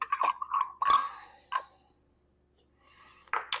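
Glass canning jars clinking and knocking against each other and a metal steam canner as they are handled and set in place. There are several sharp clinks in the first two seconds, the loudest about a second in with a brief ring, then a pause and a few more clicks near the end.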